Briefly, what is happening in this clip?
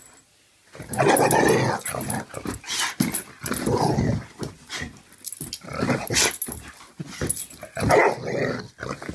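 Pit bull growling in play.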